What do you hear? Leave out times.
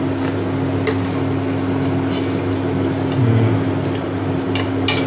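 Potato wedges frying in hot oil in a stainless steel pot, as a spatula lifts them out and taps and scrapes against the pot a few times. A steady low hum runs underneath.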